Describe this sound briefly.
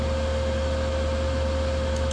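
Steady electrical hum of a quiet recording setup, with a few faint computer mouse and keyboard clicks.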